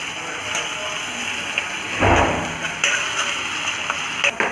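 Grated onion, green chilli and crushed ginger-garlic sizzling in oil in a wok, stirred with a metal spoon that scrapes and clicks against the pan a few times, with one heavier scrape a little before halfway.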